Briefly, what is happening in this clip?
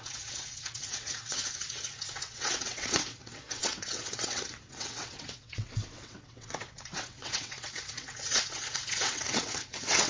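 Clear plastic shrink wrap being torn off and crumpled from boxes of trading cards, crinkling continuously with scattered sharp crackles and a few knocks as the boxes are handled. A faint steady hum runs underneath.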